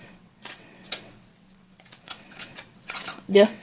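A few light plastic clicks and ticks from an Elmer's refillable glue tape runner being handled and checked; its refill has run out.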